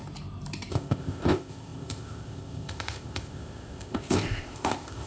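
Scattered light clicks and knocks of a coin presentation box and its packaging being handled and opened, with a few sharper knocks a little under one and a half seconds in and again around four to four and a half seconds in, over a low steady hum.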